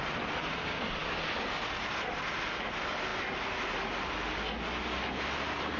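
Steam-hauled train of passenger coaches rolling past: a steady rumble and rattle of wheels on the rails, with a faint regular clicking.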